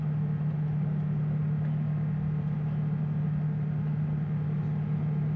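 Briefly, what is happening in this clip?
Airbus A350-900 cabin noise during the climb after takeoff: the steady drone of its Rolls-Royce Trent XWB turbofans and the rush of air past the fuselage, with a strong, even low hum underneath.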